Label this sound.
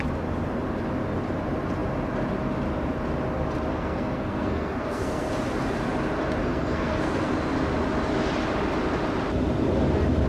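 ambient noise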